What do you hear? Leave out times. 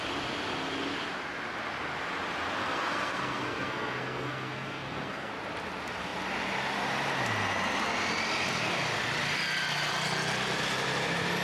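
Road traffic on a town street.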